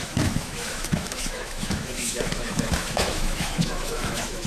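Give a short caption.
No-gi grappling on foam mats: bodies, knees and hands thudding and slapping on the mat in many short, irregular knocks, with indistinct voices in the background.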